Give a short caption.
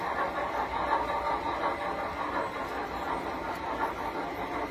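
Tinplate model trains running on metal track.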